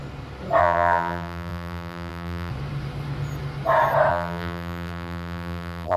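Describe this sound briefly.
Dogo Argentino puppies, about six weeks old, barking in short yappy bursts as they wrestle in play.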